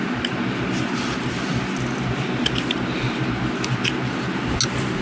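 Screwdriver turning the cover screws on a small McCulloch Mini Mac 310 chainsaw carburetor, giving a few small sharp clicks spread out over a faint steady hum, the loudest click near the end.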